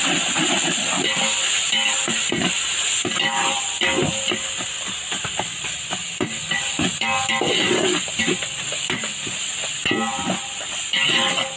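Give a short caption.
Steel spatula stirring and scraping a frying onion-tomato masala in an aluminium pot, with the oil sizzling steadily. The spatula knocks and scrapes against the pot many times, some knocks leaving a brief metallic ring.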